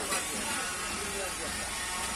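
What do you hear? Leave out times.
Indistinct voices talking over a steady hiss.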